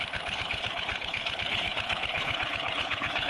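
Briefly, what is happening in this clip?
Single-cylinder diesel engine running steadily with a rapid, even beat, belt-driving a tubewell pump.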